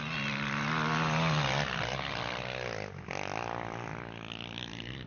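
Quad ATV engine revving hard under load as it climbs the dirt hill and passes close by, its pitch rising and falling with the throttle; loudest about a second or two in.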